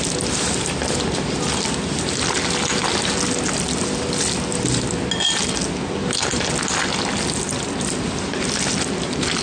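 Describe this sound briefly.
Kitchen utensils and dishes clinking and knocking now and then, about five separate times, over a low steady hum.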